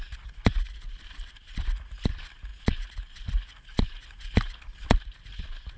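Ridden horse's hooves on turf at a fast pace, heard from the saddle: a sharp thud with each stride, evenly spaced a bit under two a second, over a low rumble.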